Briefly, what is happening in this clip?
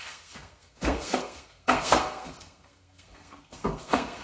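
Scrap wood blocks and boards being picked up, shifted and set down, a string of irregular wooden knocks, clunks and scrapes, a few of them louder.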